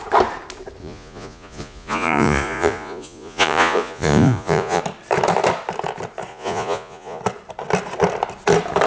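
Plastic and foam retail packaging of an AMD Ryzen Threadripper processor being wrestled with by hand: irregular crinkling, scraping and clicking of plastic in fits and starts as the trapped processor is worked loose.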